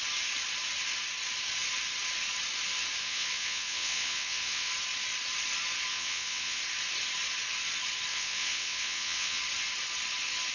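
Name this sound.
hiss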